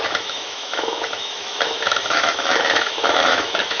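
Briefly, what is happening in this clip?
Electric hand mixer running at steady speed, its twin beaters whipping egg whites and the first portion of sugar into meringue, with a constant motor hum and scattered clicks.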